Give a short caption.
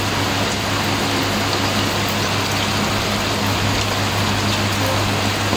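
Steady rain falling, an even hiss.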